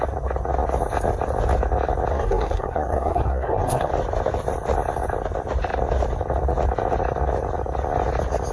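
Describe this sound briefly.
Steady rumble of a car driving, heard from inside the cabin: engine and tyre noise.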